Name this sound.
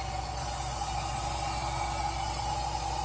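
truck engine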